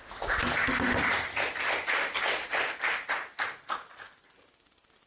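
A group of people applauding, a patter of hand claps that dies away about three and a half seconds in.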